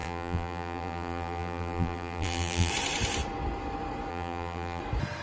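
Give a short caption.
Wood lathe running steadily with an ash table-leg blank spinning, broken by repeated short scratching hisses as a pencil is touched to the turning wood to mark its high and low spots.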